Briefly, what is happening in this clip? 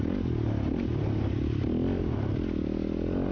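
Dirt bike engine being ridden on single track, its pitch climbing and dropping again and again as the throttle is opened and closed.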